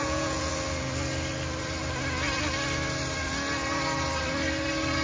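Small electric RC toy helicopter's motor and rotor running with a steady buzzing whine as it hovers, its pitch wavering slightly.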